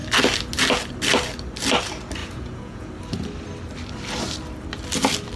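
Kitchen knife slicing through a head of iceberg lettuce onto a plastic cutting board: crisp chops about twice a second, pausing about one and a half seconds in, then a few more near the end.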